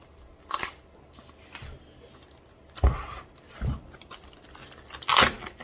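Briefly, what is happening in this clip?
Hardened expanding foam being torn and pulled by hand off a lithium iron phosphate battery's cell pack.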